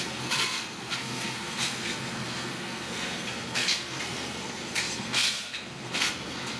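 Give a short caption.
Metal spatula stirring pav bhaji on a large flat griddle (tawa).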